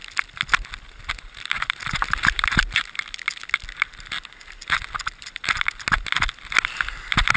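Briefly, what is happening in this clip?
Skis scraping and hissing over snow on a steep descent, heard from a helmet-mounted GoPro, with many sharp, irregular crackles and knocks.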